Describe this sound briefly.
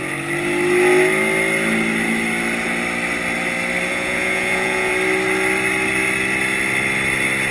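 Yamaha 40 hp outboard motor throttling up.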